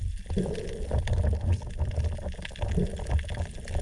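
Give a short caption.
Muffled water sloshing and gurgling around a camera held underwater, with an unsteady rumble and a few short clicks.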